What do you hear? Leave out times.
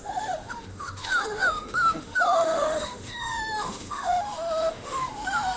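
Several Lab mix puppies whining and whimpering together.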